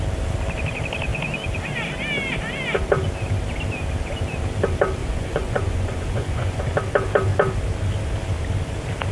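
Wild birds calling faintly: a quick run of squeaky up-and-down notes about one to three seconds in, then scattered short clucking notes, over a steady low background hiss.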